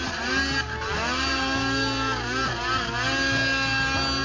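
Snowmobile engine running hard at high revs while the sled skims across open water, its pitch rising and falling with the throttle.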